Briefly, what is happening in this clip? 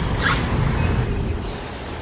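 Wild birds calling.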